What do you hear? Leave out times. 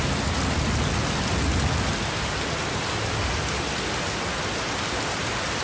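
Heavy tropical-storm rain pouring down with floodwater running in the street, a steady dense hiss.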